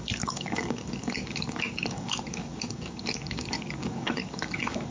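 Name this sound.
chewing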